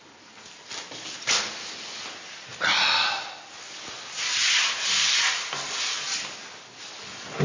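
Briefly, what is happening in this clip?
Handling sounds as a man sits down on a wooden bench: knocks on wood and rustling of clothing and paper.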